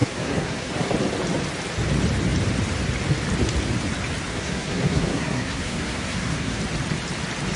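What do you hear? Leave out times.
Truck-wash jets spraying water and coloured foam onto the side of a tow truck: a steady, rain-like hiss of spray drumming on the cab and fuel tank.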